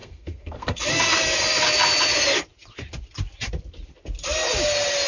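Cordless drill running in two bursts of about a second and a half, driving into the wooden wall boards under load; its pitch sags a little toward the end of each run.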